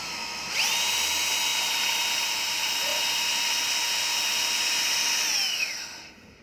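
Bosch GSB 120 LI cordless drill/driver in second speed gear running a twist bit into wood, its motor whining. The motor picks up speed about half a second in and runs steadily for about five seconds. It then winds down with a falling pitch as soon as the trigger is released, and gives a brief rev again near the end.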